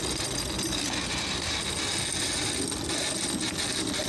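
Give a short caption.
Wilesco D36 toy live-steam road roller running and driving along under its own steam: a fast, even mechanical clicking and rattling from its small steam engine and gear drive over a steady hiss.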